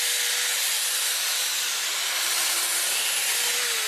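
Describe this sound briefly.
Electric drill spinning a sanding disc against a wooden guitar body: a steady motor whine over the hiss of the abrasive. The drill winds down and spins back up several times.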